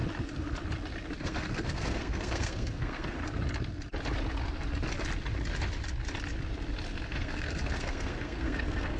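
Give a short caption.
Mountain bike ridden along a dirt singletrack trail: tyres rolling over dirt and roots under a steady low rumble, with frequent rattles and clicks from the bike as it runs over bumps.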